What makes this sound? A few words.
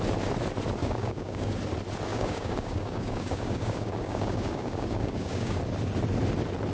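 wind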